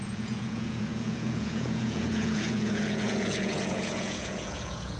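Douglas DC-3's twin radial piston engines and propellers running with a steady drone, swelling a little about halfway through and then easing.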